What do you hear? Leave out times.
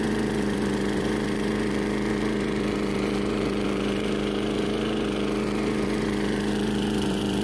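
Toro walk-behind push lawnmower's engine running steadily while mowing grass, loud and even in pitch.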